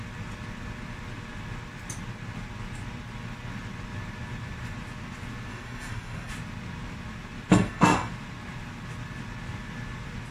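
Steady kitchen hum throughout, with two sharp clattering knocks about seven and a half seconds in, a fraction of a second apart.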